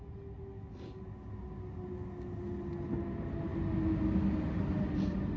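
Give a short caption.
SBB Re 460 electric locomotive and its Intercity coaches pulling into the platform and slowing.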